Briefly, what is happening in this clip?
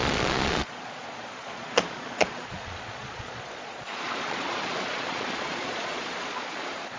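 Steady rushing background noise, which jumps up and down in level a couple of times.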